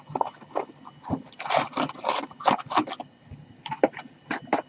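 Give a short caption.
A cardboard hockey card box and the wrapping inside it being opened by hand.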